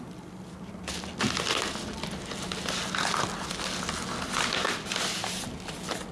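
A small parcel's wrapping being opened by hand, crinkling and tearing in irregular bursts from about a second in, over a faint steady hum.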